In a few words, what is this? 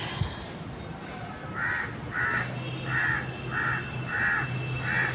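crow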